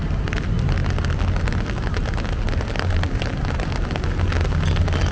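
Rain pattering, many irregular drops ticking, over a low steady rumble.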